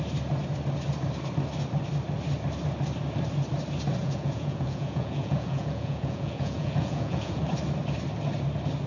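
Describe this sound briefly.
A large upright Aztec drum beating a steady, fast rhythm under the dense shaking of the dancers' seed-pod ankle rattles as they stamp.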